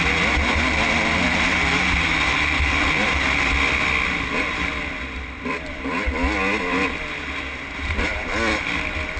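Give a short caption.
Dirt bike engine running hard, its pitch rising and falling over and over as the throttle opens and closes.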